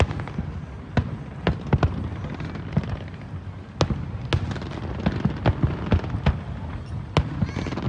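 Aerial fireworks shells bursting in quick irregular succession: sharp bangs about twice a second over a continuous low rumble of more distant bursts.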